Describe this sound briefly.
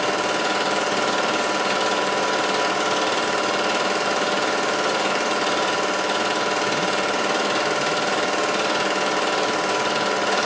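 8mm film projector running steadily: a constant mechanical motor and film-transport sound with a steady hum of several tones, unchanging throughout.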